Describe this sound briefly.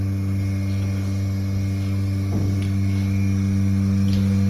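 Bucket milking machine running: a steady electric hum from the vacuum system.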